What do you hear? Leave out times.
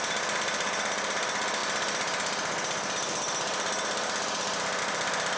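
Electric jackhammer hammering continuously into a concrete floor, breaking up the slab to get at the plumbing pipes beneath.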